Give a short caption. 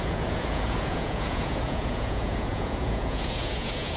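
Chili paste filling line running: a steady machinery drone and hum from the filling machine and jar conveyor.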